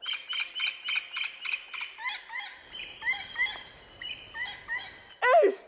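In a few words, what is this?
birds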